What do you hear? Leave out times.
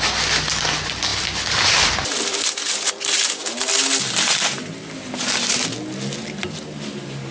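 Crumpled paper wrapping crinkling, rustling and tearing in irregular handfuls as it is pulled off chrome car mirrors by hand.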